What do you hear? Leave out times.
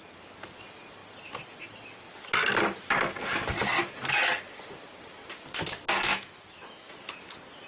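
LEGO bricks being handled: irregular plastic clicks and short clattering bursts as pieces are picked up and pressed together.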